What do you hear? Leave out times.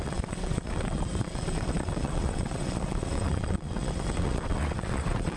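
DJI Phantom quadcopter's electric motors and propellers whirring steadily, heard from its own onboard camera, with wind rushing over the microphone and the motor whine wavering in pitch as it manoeuvres.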